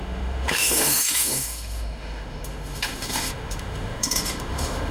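Metal parts of a Ford E4OD automatic transmission clinking and clattering against each other and the case as they are handled and set in place. The loudest clatter comes about a second in, followed by a few lighter taps.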